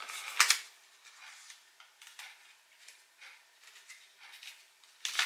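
A folded paper slip being unfolded by hand: a brief rustle about half a second in, faint crinkles, then louder crackling paper rustle near the end.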